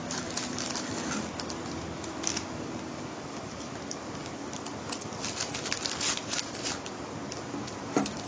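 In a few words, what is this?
foil sachet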